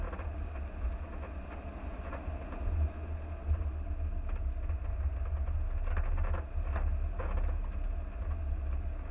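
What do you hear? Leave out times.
Vehicle driving slowly along a rough dirt track: a steady low rumble with a faint steady hum above it and scattered knocks and rattles from bumps in the track.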